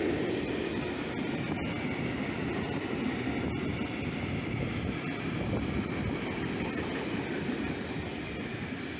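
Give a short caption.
Freight wagons (hoppers, covered vans and tank wagons) rolling past close by.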